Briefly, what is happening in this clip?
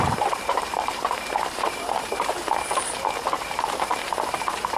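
Horse hooves clip-clopping steadily on a hard surface, a dense, irregular run of clicks, as of horse-drawn carriages moving.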